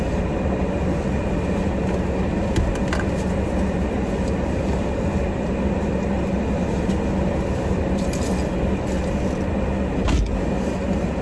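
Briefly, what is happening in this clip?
Steady hum of a parked car running, heard from inside the cabin. A few light knocks.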